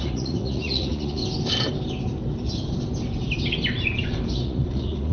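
Small birds chirping repeatedly in the background, short quick notes and little glides. About two seconds in comes one brief rustling scrape, a rag rubbing on the metal brake caliper bracket.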